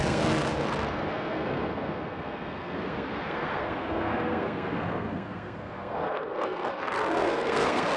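F-22 Raptor's twin Pratt & Whitney F119 afterburning turbofans in afterburner: loud jet noise whose treble fades about a second in as the jet pulls away. About seven seconds in, the full sound swells back.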